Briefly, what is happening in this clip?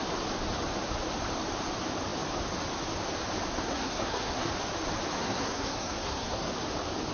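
Water running and splashing down the stone steps of a garden cascade, a steady rushing sound.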